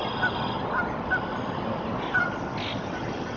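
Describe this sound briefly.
Canada geese and their newly hatched goslings calling at the nest.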